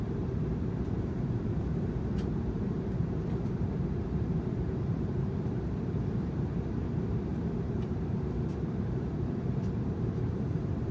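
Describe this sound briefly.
Steady low rumble inside the cabin of an Embraer E190 jet airliner in flight: engine and airflow noise, even throughout, with a few faint ticks.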